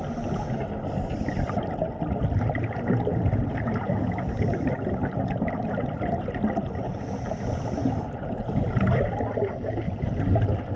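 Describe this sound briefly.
Scuba divers' regulator breathing heard underwater.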